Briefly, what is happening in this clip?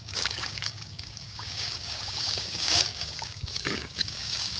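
Hands sloshing and splashing in muddy water.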